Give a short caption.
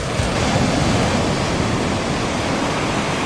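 Ocean wave breaking on a beach.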